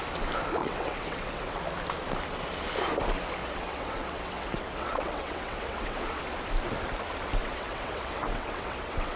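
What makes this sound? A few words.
river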